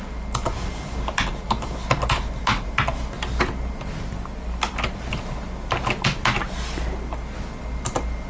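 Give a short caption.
Computer keyboard being typed on: irregular runs of key clicks with short pauses between them, over a steady low hum.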